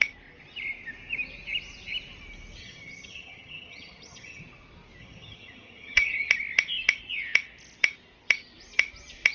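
Small birds chirping. About halfway through, a run of sharp clicks starts: quick at first, then settling to about two a second.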